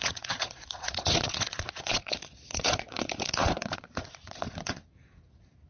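A Topps Heritage High Number baseball card pack wrapper being torn open and crinkled by hand as the cards are pulled out, a dense run of crackling and tearing.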